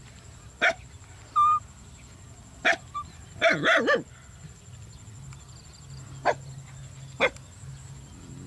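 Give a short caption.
A scattering of short, sharp animal calls, about a dozen, several coming in quick runs of two or three, over a faint steady high whine.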